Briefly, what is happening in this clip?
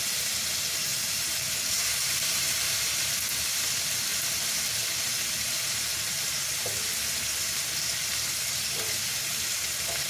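Lamb pieces sizzling in a stainless steel pan.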